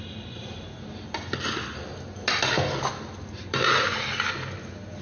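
Metal spoon stirring cooked rice in a pressure cooker pot, scraping and clanking against the metal sides. Quiet for the first second or so, then a few sharp knocks, about two and a half and nearly four seconds in.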